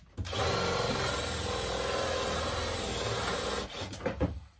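Cordless drill boring a concealed-hinge cup hole into a wooden cupboard door, running steadily from about half a second in and stopping a little before the end; this is a last bit of deepening so the hinge cup sits level with the wood. A few light knocks follow as the drill stops.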